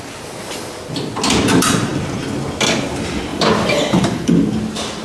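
Schindler hydraulic elevator's sliding doors closing: a rolling rumble, then three clunks, the last the loudest, as the doors shut.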